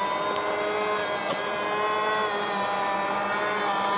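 Distant RC model airplane motor droning steadily high overhead, its pitch wavering slightly as the plane flies, with a faint click about one and a half seconds in.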